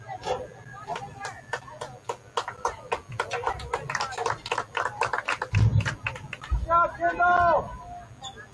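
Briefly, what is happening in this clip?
Voices calling and shouting across a soccer field during a match.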